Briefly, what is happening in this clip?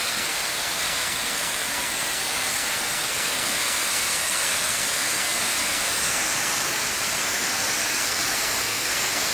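Fast-flowing shallow mountain river rushing over rocks: a steady, even murmur of running water.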